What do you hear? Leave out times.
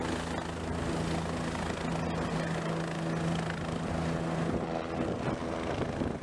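Engines of passing street vehicles, in several cut-together takes.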